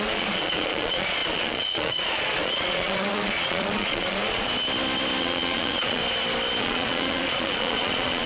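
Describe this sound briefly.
Autocross race car's engine heard from inside the car, loud throughout, its pitch repeatedly rising and falling as it revs up and down through the gears while racing, with a steady high whine underneath.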